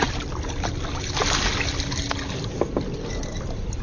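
A hooked jack crevalle thrashing and splashing at the water's surface beside a boat as it is grabbed by hand and lifted aboard. There are several short splashes over a steady low rumble.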